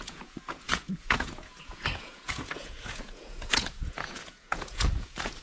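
Footsteps of several hikers crunching along a dry dirt trail strewn with dead leaves and small stones, at a walking pace of about two to three steps a second.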